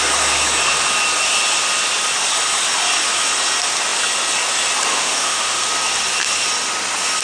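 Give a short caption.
Steady hiss with a faint, slightly wavering high whine and a few tiny ticks: the noise floor of a camera's built-in microphone with outdoor ambience.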